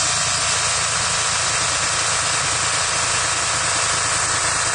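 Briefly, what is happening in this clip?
Master airbrush gun blowing a steady stream of compressed air: a continuous hiss as air is blown over wet alcohol ink on paper to push and spread it.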